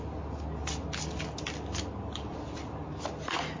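Tarot cards being handled and shuffled in the hands, making a string of soft, irregular card clicks with one sharper snap about three and a half seconds in.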